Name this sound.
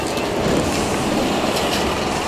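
road traffic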